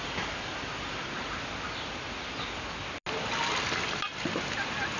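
A steady, even outdoor hiss, then after an abrupt cut about three seconds in, water pouring and dripping back into an aluminium basin as a handful of washed grasshoppers is lifted out, with one sharp click about a second after the cut.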